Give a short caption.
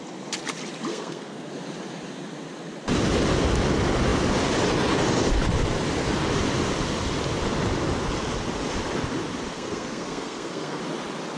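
Sea surf breaking and washing over rocks, with wind buffeting the microphone.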